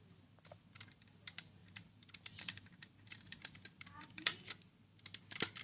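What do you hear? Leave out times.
Hard plastic clicks and taps from a Bandai DX Sakanamaru toy sword being handled, fingers working at its slide switch: an uneven string of sharp clicks.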